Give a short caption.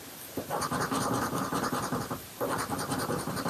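A poker chip scraping the scratch-off coating on a paper lottery scratch card.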